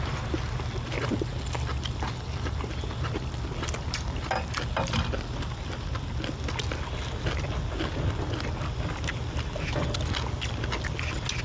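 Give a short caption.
People eating: chewing and lip-smacking with scattered short clicks, over a steady low rumble.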